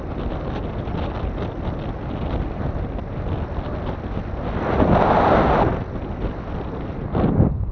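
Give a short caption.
Strong wind buffeting the microphone in a continuous low rumble.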